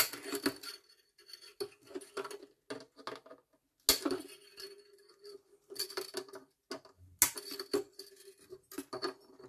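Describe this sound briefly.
Side cutters snipping old steel mandolin strings off the tailpiece pins.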